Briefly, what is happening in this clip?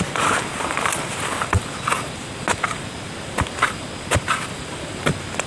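Long digging stick jabbed repeatedly into dry, grassy soil to dig out a cricket burrow.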